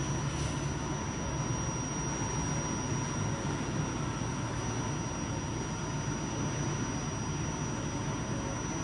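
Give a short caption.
Breda light rail car of the RTA Blue Line running along the track: a steady low rumble with a faint, constant high whine and a few light clicks.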